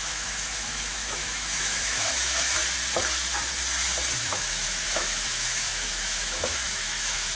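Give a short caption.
Chopped onions, garlic, ginger and chili sizzling as they sauté in a saucepan.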